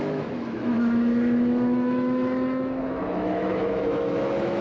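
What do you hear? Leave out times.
Group C prototype race cars at full throttle, among them the Mercedes-Benz Sauber C11's twin-turbocharged V8. The engine note climbs through the gears and drops back at each of several upshifts.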